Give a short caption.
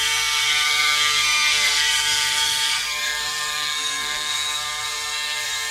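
Braun Series 7 360 Flex electric foil shaver running steadily against the skin, cutting stubble along the jaw and neck. A steady motor hum carries a high rasp that swells and fades as the head moves.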